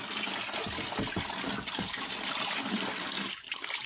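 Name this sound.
running water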